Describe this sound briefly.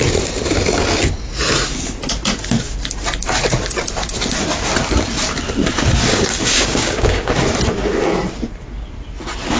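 Irregular rustling, crinkling and tearing of card-box packaging as the sealed case is opened and its boxes handled.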